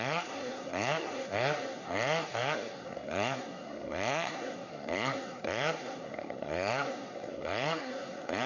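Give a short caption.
Chainsaw cutting through a tree trunk, the felling back cut behind the face notch.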